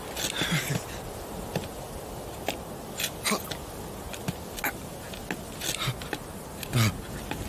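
Sheep's hooves clicking on rock in scattered, irregular steps as it shifts its stance, with a few soft breathy hisses.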